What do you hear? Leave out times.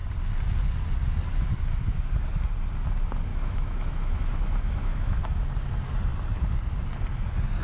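Wind buffeting the microphone: a loud, uneven low rumble with a fainter hiss above it.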